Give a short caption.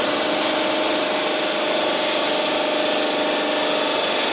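Hydraulic press block-making machine running.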